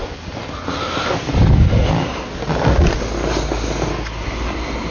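IBM 5140 PC Convertible starting up after power-on, with a steady low mechanical whir and two heavier knocks about a second and a half and three seconds in, as the RAM count begins to show.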